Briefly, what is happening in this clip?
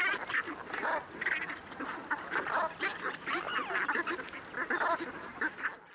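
Brant geese calling in a dense, overlapping chorus.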